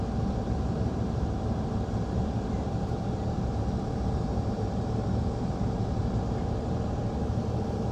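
Steady drone of a passenger ferry under way at speed: engine rumble with a steady whine over it, and water rushing past the hull.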